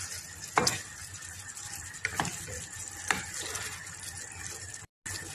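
Wooden spatula stirring chicken livers and vegetables in a sauce in a nonstick frying pan over low sizzling, with three light knocks of the spatula against the pan.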